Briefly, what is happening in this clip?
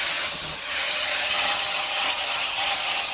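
An electric angle grinder with a flap disc grinds the steel head of an axe, giving a continuous rough, hissing abrasion. The motor hums steadily underneath. The pitch and texture shift a little as the disc is moved across the metal and eased off it.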